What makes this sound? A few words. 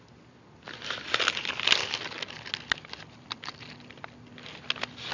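dry leaves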